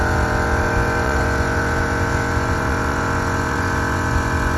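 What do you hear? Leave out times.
Small piston air compressor running steadily, its motor giving a constant multi-toned hum while it supplies a paint spray gun.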